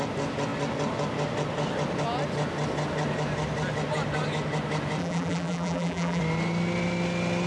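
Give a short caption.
Modified 4x4 pulling truck engine at full power. It runs with a rhythmic pulsing note.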